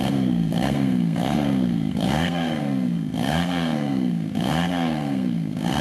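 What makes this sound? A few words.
motorcycle engine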